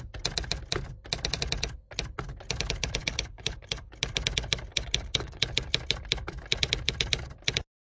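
A rapid run of sharp clicks in bursts with brief pauses, like fast typing, cutting off suddenly near the end.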